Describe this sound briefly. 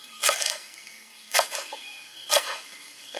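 Large knife chopping lemongrass stalks and a pale root on a wooden cutting board: a quick run of about a dozen chops.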